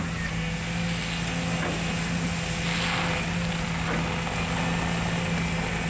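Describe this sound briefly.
Sumitomo hydraulic excavator's diesel engine running steadily under load as it pushes over an oil palm tree.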